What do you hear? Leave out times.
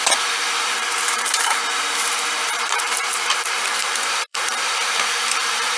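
Scattered small clicks and taps of tools and parts being handled on a wooden bench, over a steady low hum.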